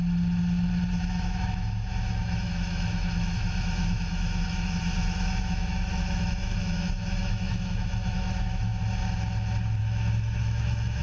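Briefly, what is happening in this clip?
Vehicle engine running steadily while driving along a road.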